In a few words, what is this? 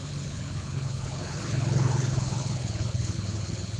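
vehicle engine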